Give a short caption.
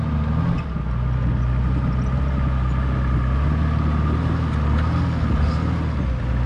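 Engine of a four-wheel-drive ute working under load as it crawls up a rocky climb.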